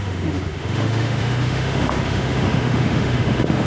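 Motorcycle engine running steadily while the bike is ridden, with wind and road noise on the microphone; the engine grows a little louder about half a second in.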